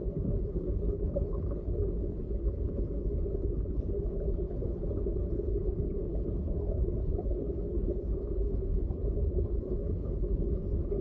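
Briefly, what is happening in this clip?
Steady, muffled rumble of flowing stream water heard underwater through the camera's housing, with a few faint ticks.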